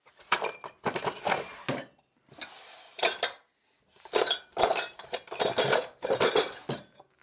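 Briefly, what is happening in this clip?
Wooden tool-chest drawers pulled open and pushed shut several times, the loose steel punches and chisels inside them clinking and rattling against each other with each movement.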